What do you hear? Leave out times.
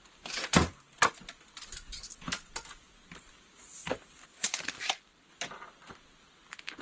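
Wooden crate boards knocking, clattering and scraping as they are handled during crate repair, in irregular bursts with short pauses between.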